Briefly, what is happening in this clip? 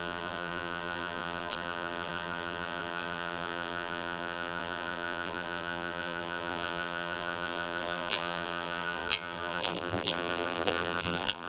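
Safari truck's engine running steadily as it drives.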